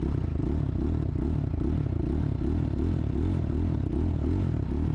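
Honda TRX450R quad's single-cylinder four-stroke engine running under throttle as it is ridden, its note wavering up and down. It picks up from slower, separate firing pulses right at the start.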